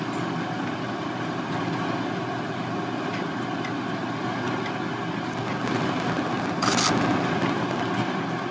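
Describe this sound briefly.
Steady low background rumble.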